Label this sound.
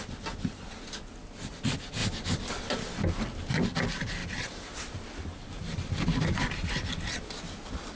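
knife cutting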